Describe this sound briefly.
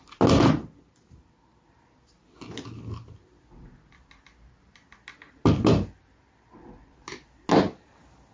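A string trimmer's plastic recoil starter being handled on a wooden workbench.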